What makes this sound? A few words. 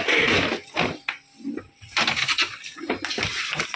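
plastic bag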